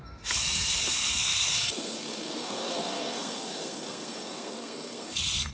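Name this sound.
spray can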